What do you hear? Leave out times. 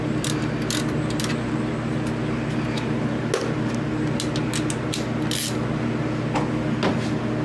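Scattered clicks and metallic clinks of hand tools working on parts in a car engine bay.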